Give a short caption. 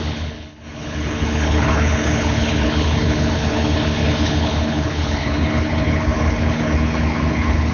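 Heavy construction machinery's diesel engines running under load, with a steady low engine note that changes abruptly several times.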